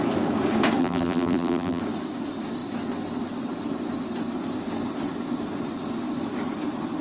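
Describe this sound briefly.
Soft-serve ice cream machine running with a steady mechanical drone as soft serve is pulled into a cone.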